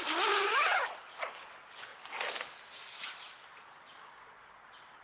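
Tent door zipper pulled open in one long stroke of about a second, its pitch wavering as it runs round the door, then a few short rustles. A steady high insect trill runs underneath.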